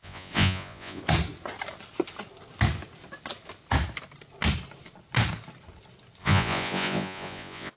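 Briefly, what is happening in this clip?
A series of sharp, irregular knocks and chops.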